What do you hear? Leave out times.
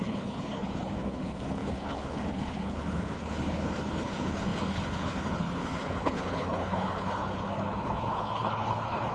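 Mercedes-Benz GLC test prototype driving past, with steady engine and tyre noise and a low engine hum.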